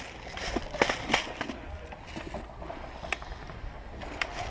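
Footsteps crunching on wood-chip mulch and the knocks of carried gear: a few scattered, irregular crunches and clicks.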